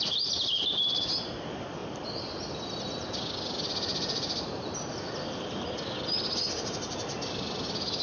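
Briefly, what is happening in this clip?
Songbirds singing and calling: many short, high phrases, trills and chirps.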